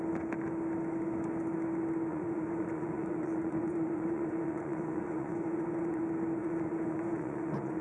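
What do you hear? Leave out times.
Steady cabin drone of an Airbus A319 taxiing with its jet engines running, heard from inside the cabin. A strong steady hum sits over a broad rushing noise, with a few faint clicks here and there.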